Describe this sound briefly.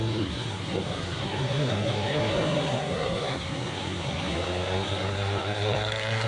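Modified cars pulling away one after another: engines revving up through the gears, their pitch climbing and dropping at each shift, over the hiss of tyres on a wet road. Among them are a Nissan Skyline R34, a Subaru Impreza and a Mitsubishi Lancer Evolution.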